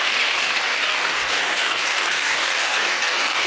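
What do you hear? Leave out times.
Audience applauding steadily.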